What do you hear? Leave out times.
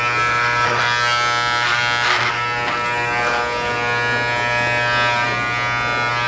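Electric hair clippers running with a steady buzz while trimming a mannequin's beard freehand.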